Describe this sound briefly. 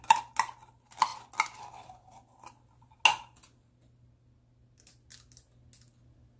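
Metal teaspoon clinking against an opened tin can of tomato paste while scooping out dollops.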